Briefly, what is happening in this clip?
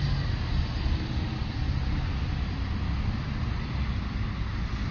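City bus driving past without stopping and pulling away, a steady low engine rumble with road noise.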